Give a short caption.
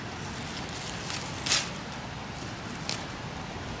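Steady outdoor hiss with four brief, sharp rustles of nettle leaves.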